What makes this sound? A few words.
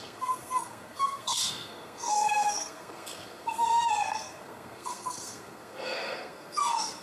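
dog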